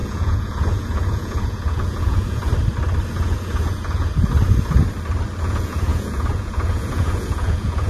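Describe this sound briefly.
Tractor engine running steadily to drive a pesticide spray pump, under an even hiss, with a couple of louder swells in the rumble.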